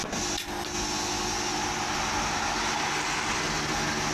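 A few sharp metal clinks of a tire tool against the steel rim in the first second, then a steady hiss of compressed air filling the tire toward about 50 psi, over a low steady mechanical hum.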